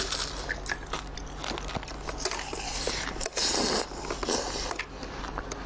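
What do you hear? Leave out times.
Close-up biting and crunching of frozen food: sharp crackles and clicks as the teeth break through it.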